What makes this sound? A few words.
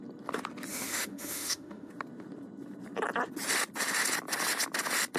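spray can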